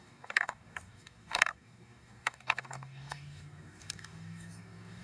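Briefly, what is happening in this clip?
Power drill-driver running in short bursts as it drives bolts into a lawn mower's cover.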